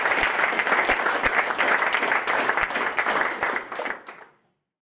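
Audience applauding, many hands clapping densely together; the applause fades out quickly about four seconds in.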